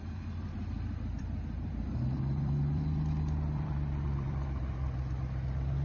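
Ram 1500 TRX's supercharged V8 running at low speed while towing a boat trailer: a steady deep engine drone that gets louder about two seconds in and holds.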